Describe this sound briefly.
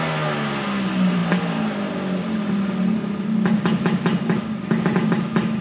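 Two-stroke Vespa scooter engine with a Japanese carburettor and a carbon Yamaha RX-Z reed valve, revving up and down repeatedly as it is ridden away and back on a test ride of the reed-valve setup. The engine was set up to cure weak pulling that felt like a sticking reed.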